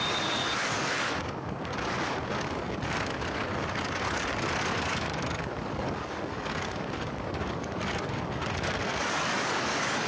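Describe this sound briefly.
Wind rushing over the microphone of a moving motorcycle, a loud steady noise that buries any engine note.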